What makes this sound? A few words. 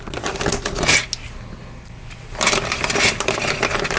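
plastic bag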